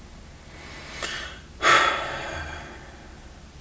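A man draws a breath and lets out a heavy sigh about two seconds in, starting suddenly and trailing off over about a second.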